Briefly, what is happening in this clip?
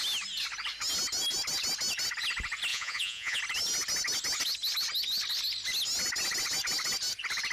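Many small songbirds chirping and chattering.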